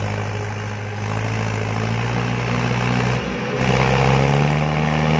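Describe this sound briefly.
Mahindra 575 DI tractor's four-cylinder diesel engine labouring under the load of an overloaded soil trailer on a slope, its pitch rising and falling over and over.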